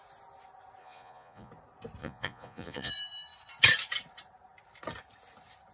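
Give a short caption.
Hard objects being handled and set down.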